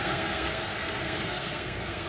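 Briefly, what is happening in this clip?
Steady wash of small sea waves against rocks and shore.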